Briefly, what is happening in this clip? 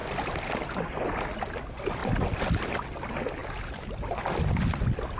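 Double-bladed kayak paddle strokes dipping into calm water, with splashes and drips, as an inflatable kayak glides along. Light wind on the microphone.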